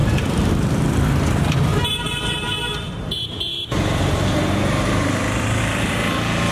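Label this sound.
traffic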